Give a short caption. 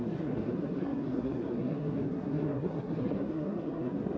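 Steady rumble and rush of a vehicle driving along a dirt road, with road and engine noise and no distinct events.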